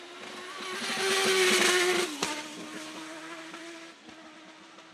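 Turbocharged Chevrolet V8 of a 1993 Penske PC-22 IndyCar passing at speed. It is loudest about one to two seconds in, then the pitch drops as it goes by, and it carries on more quietly and steadily.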